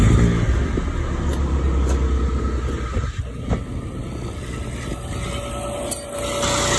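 Citroen C1 engine idling just after starting, its exhaust running through a catalytic converter that has had its ceramic core removed; it runs smoothly ("nice and happy"). The sound grows louder about six and a half seconds in.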